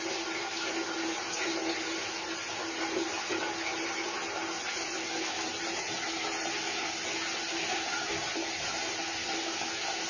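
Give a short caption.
Shower running steadily, water falling onto a tiled shower floor in a small stall.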